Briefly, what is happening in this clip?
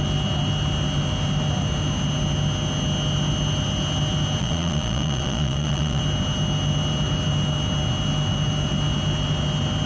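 Class 321 electric multiple unit standing at the platform, its onboard electrical equipment giving a steady hum with high whines held at a fixed pitch.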